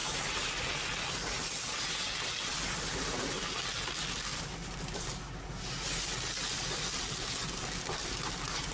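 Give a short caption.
Beaten eggs sizzling in a small non-stick frying pan while a plastic slotted spatula turns and rolls the omelette.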